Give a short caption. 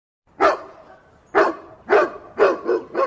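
A dog barking over and over in quick runs.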